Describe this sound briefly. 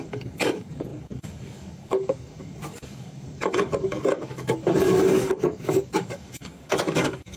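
Plastic bins and clear acrylic drawers being handled and set in place: many quick, irregular clicks, taps and knocks.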